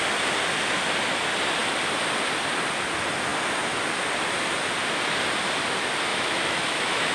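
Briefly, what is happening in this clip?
Steady rush of the Texolo waterfall, a tall plunge of falling water into a gorge.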